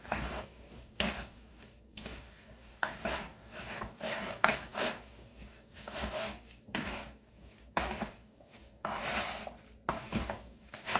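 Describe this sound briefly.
Wooden salad utensils clacking and scraping in a plastic mixing bowl as kale is tossed with dressing, an irregular run of knocks. Later, cutlery clinks against ceramic plates as the salad is served.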